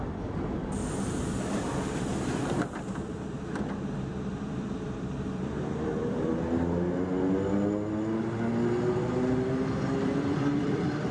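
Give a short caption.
ER2 electric multiple unit running: the whine of its traction motors and gears over a steady wheel rumble, with frequent clicks of wheels over rail joints.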